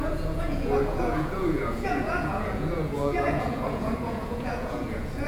Zhuwei, Tamsui District - Chat
Several elderly people in front of the temple plaza, chat, Binaural recordings, Sony PCM D50 + Soundman OKM II